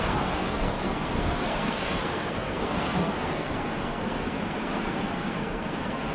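Steady wash of water past a moving sailboat's hull, with wind blowing on the microphone.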